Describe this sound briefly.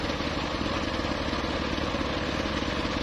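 Homemade engine-driven circular saw bench running steadily, its large blade ripping through teak logs.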